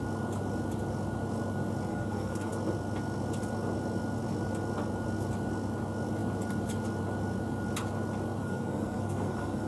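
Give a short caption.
Tumble dryer running a drying programme: a steady motor and fan hum with a thin steady high tone, and scattered light ticks as the clothes tumble in the drum.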